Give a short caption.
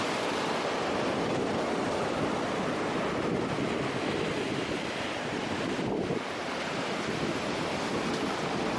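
Ocean surf close up: wash running up and back over the sand, with foam fizzing near the handheld recorder, and wind buffeting the microphone.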